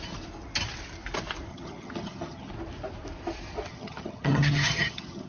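Metal shovel scraping and knocking through ash, embers and gravel around the base of a tin, with scattered sharp clicks and a louder short noise about four and a half seconds in.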